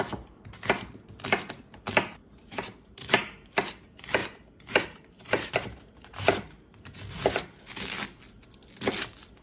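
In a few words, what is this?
cooking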